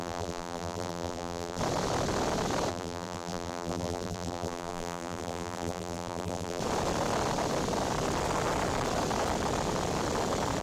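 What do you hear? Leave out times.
Cessna 172's piston engine and propeller running steadily in cruise flight, heard loud inside the cabin. There is no change in power or pitch.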